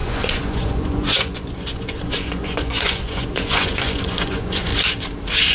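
Handling of slim cardboard bit boxes: a few light taps and clicks, then a cardboard sleeve slid off a plastic bit tube with a scraping rustle near the end.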